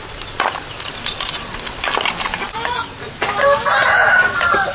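A rooster crowing once, about three and a half seconds in, for about a second. Under it are scattered sharp clicks and knocks, with a knife chopping on a wooden board near the end.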